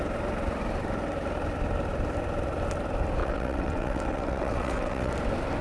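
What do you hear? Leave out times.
Motorcycle engine running steadily on the move, with a heavy low rumble of wind on the microphone.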